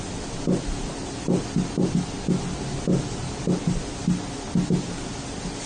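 Marker pen writing on a whiteboard: a series of about a dozen short, soft knocks from the strokes, irregularly spaced, thinning out near the end.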